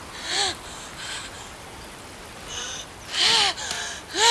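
Short grunts and gasping cries of exertion from people fighting: a brief one under a second in, then two louder ones a little past three and four seconds in.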